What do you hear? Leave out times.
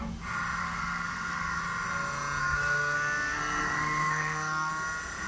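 CNC machine's boring tool cutting inside a metal ring, giving a steady high-pitched ringing squeal of several tones that slowly shift in pitch, over the machine's running rumble.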